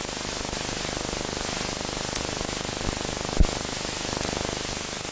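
Steady hiss and static of an old film soundtrack with no recorded sound, broken by a few low pops and one loud thump nearly three and a half seconds in.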